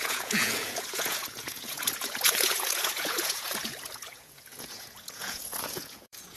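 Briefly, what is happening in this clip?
Large fish splashing and thrashing as a landing net full of them is dipped and tipped into a pond, with water sloshing and dripping off the net.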